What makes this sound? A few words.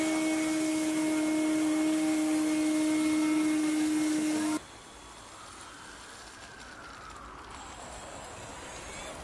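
model airplane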